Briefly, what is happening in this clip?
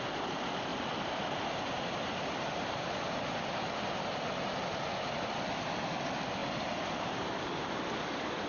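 Flooded creek rushing strongly over a low road crossing: a steady, unbroken wash of churning water.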